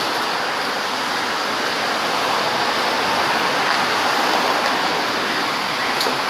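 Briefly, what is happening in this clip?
Steady hiss of street traffic, with a few short sharp clicks or knocks scattered through it.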